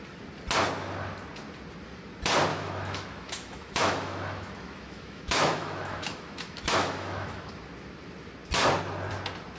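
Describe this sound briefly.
Nine-millimetre PSA Dagger pistol firing slow, aimed single shots.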